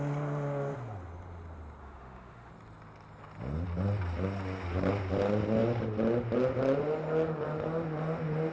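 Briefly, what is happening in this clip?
Suzuki Vitara off-road buggy's engine revved hard, its pitch sweeping up and down over and over as it is driven flat out.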